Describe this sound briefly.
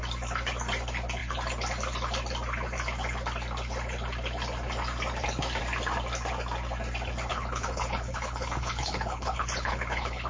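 Water in an aquarium trickling and dripping steadily, with a fine continuous patter over a constant low hum.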